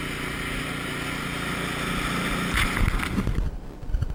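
Ariens Sno-Tek 24 snowblower engine running steadily for about the first three seconds. It cuts off abruptly into a few sharp knocks, then quieter faint clicking.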